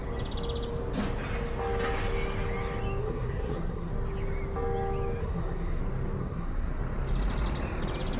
Lange Str., Hamm, Germany - two bells competing
twice a day a mix of (at least) two church bells can be heard in an ever changing never identical mix